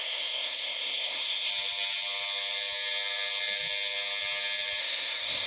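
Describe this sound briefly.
Cartridge-needle tattoo pen machine running with a steady hum as the needle works ink into skin along the outline.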